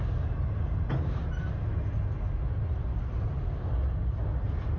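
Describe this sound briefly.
Freight train cars rolling past at close range: a steady, heavy low rumble of steel wheels on the rails, broken by a few sharp clanks and knocks.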